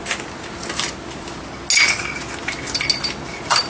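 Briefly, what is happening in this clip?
Hand tools and small metal parts being handled on a concrete floor: scattered clinks, scrapes and clatters.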